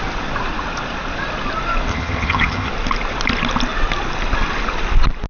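River water rushing through rocky rapids, heard close up with the microphone at the waterline, with a few sharp clicks and knocks in the second half. The sound cuts off abruptly about five seconds in.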